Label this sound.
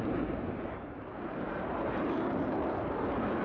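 aircraft engine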